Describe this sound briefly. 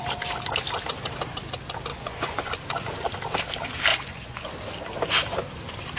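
Water trickling and splashing from a hose across wet concrete, with many small drips and splashes.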